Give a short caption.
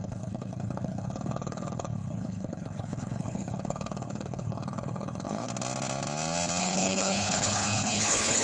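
Drag-tuned Suzuki Satria FU single-cylinder four-stroke engine with a racing exhaust, revved up and down over and over.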